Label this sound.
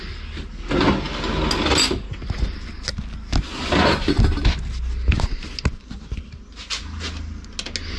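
tool handling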